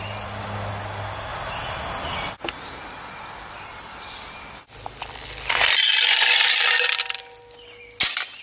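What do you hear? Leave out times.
Rounded stones clattering and crunching in a series of loud bursts with sharp clinks, as if being scooped or shifted in and around a small steel bucket. A quieter steady hum comes before the first burst.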